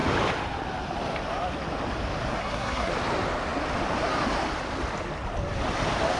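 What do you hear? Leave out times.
Small waves washing onto a sandy shore.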